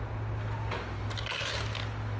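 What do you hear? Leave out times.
Excavator's diesel engine running steadily while its grapple claw crushes and breaks up a pile of wooden house-demolition debris, with several sharp cracks and crashes of splintering timber.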